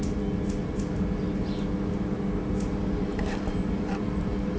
Lüftung vor dem alten Brauereigebäude